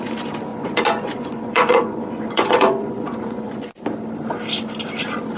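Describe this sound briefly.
Pencil scratching layout lines onto a mahogany lathe blank.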